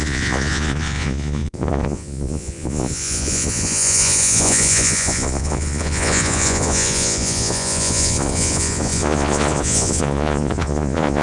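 IMR MiniGP 110 minibike engine revving up and down as it is ridden through the corners, heard under heavy wind buffeting on the microphone. The sound drops out briefly about one and a half seconds in and cuts off suddenly at the end.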